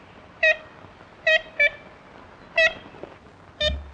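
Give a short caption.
Ivory-billed woodpecker giving its nasal, tin-horn-like 'kent' calls.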